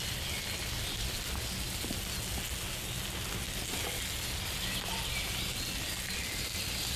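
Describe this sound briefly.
Small wood fire burning in a folding camp stove with scattered crackles, under steady rain.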